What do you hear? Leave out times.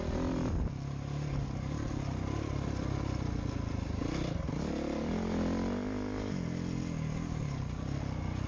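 Dirt bike engine being ridden along a trail, revving up and dropping back several times as the throttle is opened and closed.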